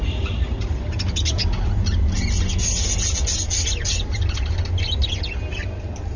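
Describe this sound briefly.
Budgerigars chattering and squawking in short scratchy bursts.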